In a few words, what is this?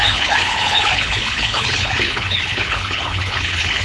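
songbird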